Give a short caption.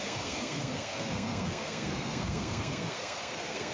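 Floodwater rushing and churning as it pours through the open gates of a river barrage: a steady, dense noise of turbulent water with a low rumble that keeps swelling and fading.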